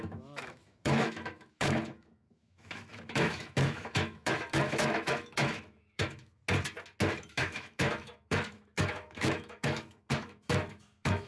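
Claw hammer repeatedly smashing terracotta flower-pot shards in a metal wheelbarrow. The hard strikes come in quick runs, settling into about three a second over the last five seconds.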